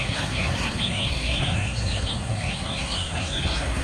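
A chorus of small birds chirping, with many short, quick chirps overlapping continuously.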